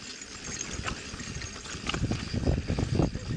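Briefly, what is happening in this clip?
Yeti SB 4.5 mountain bike rolling fast down a rough dirt trail.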